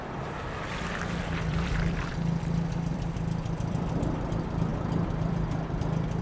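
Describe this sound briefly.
Old saloon car's engine idling steadily with a low, even hum.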